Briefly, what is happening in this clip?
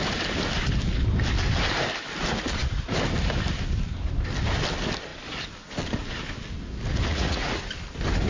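Wind rushing over the microphone while skis scrape and hiss across icy, firm snow.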